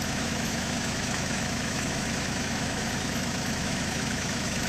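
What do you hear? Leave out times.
Small farm tractor engine idling steadily, with an even low pulsing and no change in speed.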